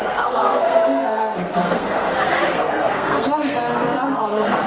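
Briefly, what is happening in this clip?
Several voices talking at once: overlapping chatter in a large hall.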